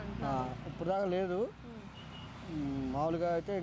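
A man speaking, with a pause in the middle, over a low steady hum of road traffic.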